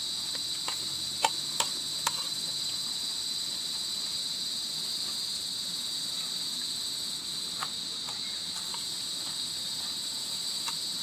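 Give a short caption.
Steady, high-pitched chirring of an insect chorus.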